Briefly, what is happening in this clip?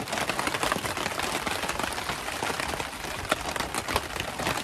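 Heavy rain pattering on a tarp overhead, a dense, steady patter of many drops.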